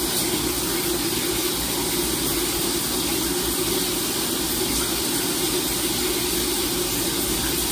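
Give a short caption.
Shower running steadily behind a glass shower door, a constant spray of water.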